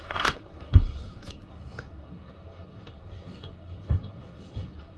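A man chewing a mouthful of pepperoni pizza, with a brief rustle and a soft thump from the cardboard pizza box about a second in, and another soft thump about four seconds in.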